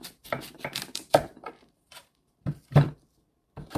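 Kitchen knife cutting through a firm Korean radish and knocking on an end-grain wooden cutting board: a quick run of cuts in the first two seconds, then a few separate louder knocks.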